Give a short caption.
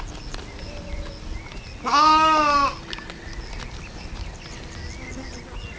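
Farm animals bleating.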